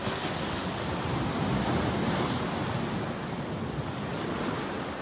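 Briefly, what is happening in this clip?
Sea waves breaking and washing over shoreline rocks.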